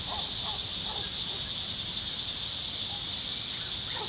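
A steady chorus of night insects trilling high, with a few faint, short barks from distant dogs.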